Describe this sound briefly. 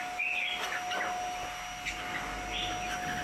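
Caged pied red-whiskered bulbuls chattering and calling in quick, repeated bursts of short chirpy notes. A steady, thin hum runs underneath.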